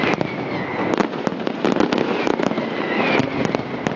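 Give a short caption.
Aerial fireworks display: a dense barrage of shells bursting in rapid bangs and crackling.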